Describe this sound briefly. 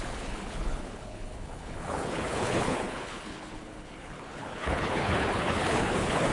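Ocean surf washing on a sandy shore.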